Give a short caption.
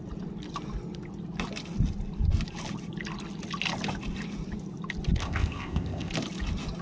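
Sea water sloshing and lapping against a small boat's hull, with scattered knocks from the boat and fishing gear.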